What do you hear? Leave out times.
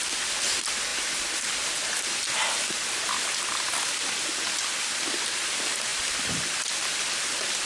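Steady background hiss with scattered small clicks and taps as two people eat with their hands.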